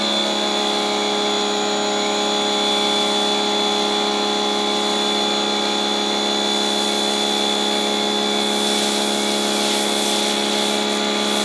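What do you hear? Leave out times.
Pressure washer running as it sprays through a foam cannon.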